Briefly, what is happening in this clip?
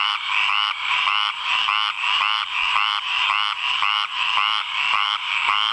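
Male frog's mating call from a puddle, its throat sac swelling with each call.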